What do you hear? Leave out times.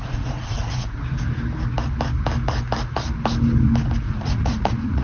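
Blue coloured pencil scratching lightly on sketchbook paper in many short strokes.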